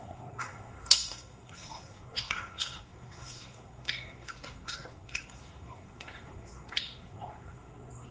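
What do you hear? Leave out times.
A person biting and chewing fried satay pork spare ribs with the mouth close to the microphone: irregular sharp clicks and smacks.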